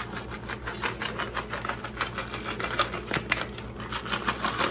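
Plastic bag of shredded cheese crinkling as cheese is shaken out of it, a rapid, irregular run of small ticks.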